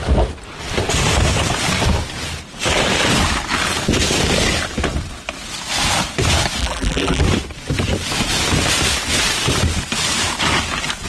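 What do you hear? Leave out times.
Rummaging through rubbish in a bin: plastic carrier bags rustling and crinkling, with knocks and clatters of boxes and plastic video cases being shoved aside.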